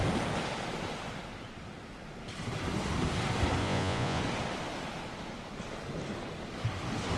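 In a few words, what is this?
ocean waves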